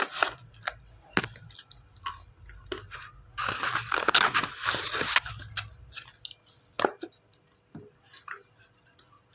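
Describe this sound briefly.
A person biting and chewing slate pencil, a dry, gritty crunching in three long spells with scattered small crunches and clicks between them.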